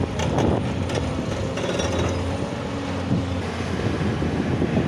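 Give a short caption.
Diesel engines of heavy construction machinery (excavators and a dump truck) running steadily with a low hum, with some brief clattering and wind noise on the microphone.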